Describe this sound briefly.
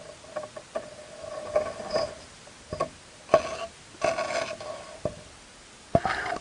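Irregular clicks, knocks and scraping heard through an underwater action camera's waterproof housing.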